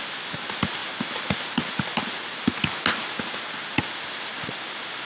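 Typing on a computer keyboard: an irregular run of light key clicks that stops shortly before the end.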